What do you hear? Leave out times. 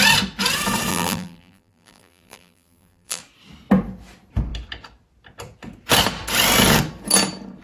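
Makita cordless driver running in two short bursts as it turns a screw in the base of a benchtop planer, with a few sharp knocks of tool handling in between.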